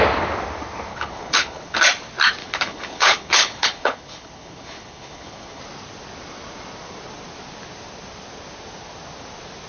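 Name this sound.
rifle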